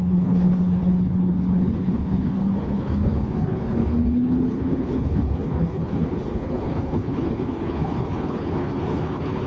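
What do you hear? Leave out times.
London Tramlink tram running along the rails, heard from the driver's cab.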